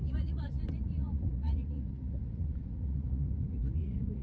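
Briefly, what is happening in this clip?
Steady low rumble of a car driving, heard from inside the cabin, with brief snatches of voices.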